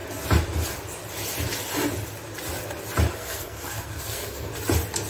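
Spatula stirring and pressing thick gram flour roasting in ghee in a nonstick pan: soft, irregular scraping strokes against the pan, a few of them sharper knocks.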